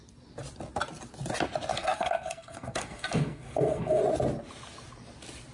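Clear hard-plastic card cube box being picked up and handled: plastic clicking, knocking and scraping that starts about half a second in, with two squeaky rubbing scrapes.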